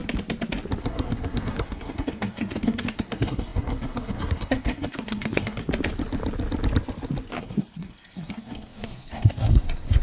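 Rapid, even ticking and rattling from a mountain bike rolling down stone steps. About nine and a half seconds in, a louder low rumble takes over.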